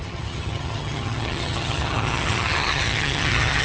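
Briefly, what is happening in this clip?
Road traffic passing on a street: a steady low rumble.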